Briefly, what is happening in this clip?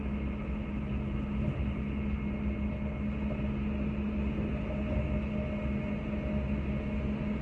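Passenger train running along the track, heard from inside the carriage: a steady rumble with a constant whine of several held tones.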